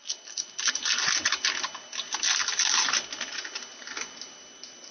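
Trading cards and a foil pack wrapper being handled on a table: a dense run of crackling clicks and rustles lasting about three seconds, then dying away.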